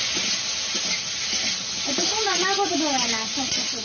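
Small fish frying in a steel wok, sizzling steadily, while a spatula stirs them with scattered scrapes and clinks against the pan. A voice speaks briefly around the middle.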